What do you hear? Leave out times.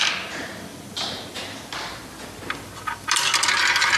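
Small balls clattering and clicking as they roll and drop through a ball-drop toy's tracks, in long runs of rapid clicks broken by a few short lulls.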